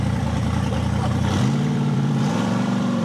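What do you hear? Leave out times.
Big-block Chevrolet 502 Ramjet V8 of a rock bouncer buggy revving under throttle.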